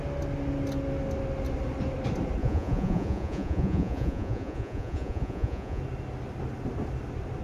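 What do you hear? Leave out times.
Seibu 2000 series electric commuter train running on the line.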